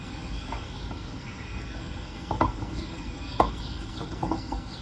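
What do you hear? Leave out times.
Small metallic clicks and taps of a screwdriver working a tiny screw into an MG TD fuel cap's trigger-release latch.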